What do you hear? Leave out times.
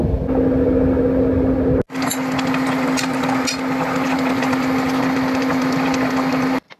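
Steady hum of a small electric motor, with a constant low tone over a wash of noise, as a wok of fish broth boils.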